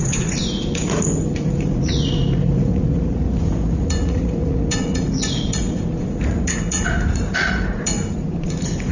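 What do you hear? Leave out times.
Cat eating canned wet food from a plate: a scattered run of wet clicks and smacks from chewing and licking.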